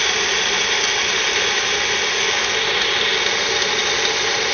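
Magic Bullet blender motor running with a steady whir, blending a smoothie of frozen fruit, milk and crushed ice; it stops abruptly near the end.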